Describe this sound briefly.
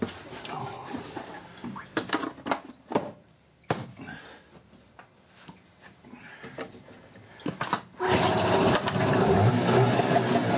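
Knocks and clicks of the cowling being fitted onto a Yamaha 15 hp two-stroke outboard.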